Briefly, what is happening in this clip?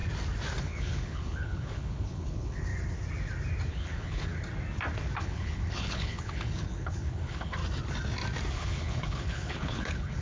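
Intermittent scratchy rustling with a few sharp clicks or knocks, over a steady low rumble.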